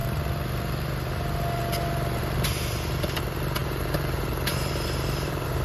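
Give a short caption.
Engine of an AIR2G2 336 turf aerator running steadily.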